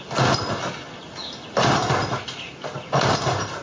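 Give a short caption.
Old Wright gas-powered reciprocating saw being pull-started: three hard pulls on the recoil starter, each a short whir of the engine turning over on compression, and it does not fire. Two short knocks follow.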